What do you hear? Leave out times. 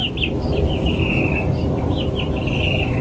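Steady, distant rumble of a Boeing 737-800's CFM56 jet engines as the airliner passes high overhead, with small birds chirping in short clusters and brief trills over it.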